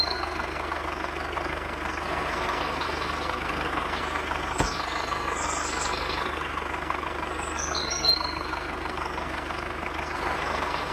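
An engine running steadily at idle: a dense, even mechanical drone with a fast low pulse. A single thump comes about five seconds in.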